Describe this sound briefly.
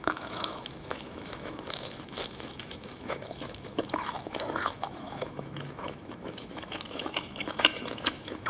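Person eating with mouth sounds.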